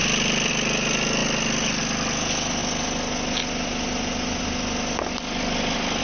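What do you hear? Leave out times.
Renault Master van's diesel engine idling steadily, heard with the bonnet open.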